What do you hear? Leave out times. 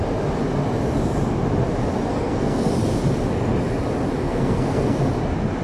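Tokyo Metro 7000 series subway train departing.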